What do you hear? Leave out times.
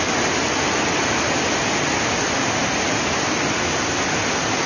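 Heavy rain falling in a steady, even hiss, with no breaks or changes.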